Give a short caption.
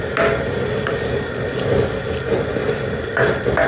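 Wooden spatula stirring and scraping ground-beef chili and hot dogs across a 1/4-inch carbon-steel plow-disc cooker, with irregular clicks and scrapes.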